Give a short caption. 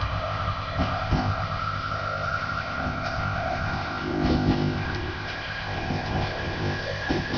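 Inside an electric Joban Line train running along the track: a steady low hum under rumbling running noise, with motor tones slowly rising in pitch as the train gathers speed.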